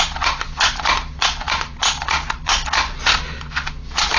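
Dymo Omega embossing label maker being worked quickly, its plastic mechanism giving sharp clicks about four times a second at uneven intervals as characters are embossed onto the tape. The unit being tested is a working one.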